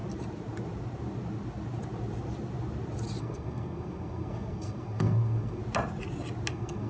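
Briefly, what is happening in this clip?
Scattered light taps, clicks and rustles of paper, a glue bottle and a plastic tray being handled on a tabletop, over a faint steady hum.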